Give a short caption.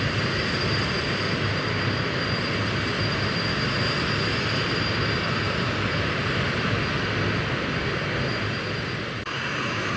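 Lockheed L-1011 TriStar's Rolls-Royce RB211 turbofan engines running steadily on the ground, a jet roar with a high whine.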